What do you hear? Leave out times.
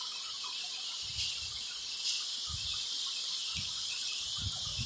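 Marker pen writing on paper, with scattered soft low knocks from the hand and pen against the sheet, over a steady high hiss.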